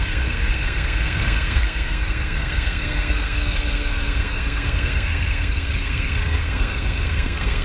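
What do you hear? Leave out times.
Phantom X1 ultralight's two-stroke engine and propeller running steadily in flight, with heavy wind rumble on the microphone.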